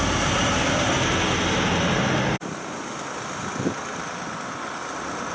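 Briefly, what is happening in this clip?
Convoy of heavy trucks driving past one after another, with diesel engines running and tyres on the road.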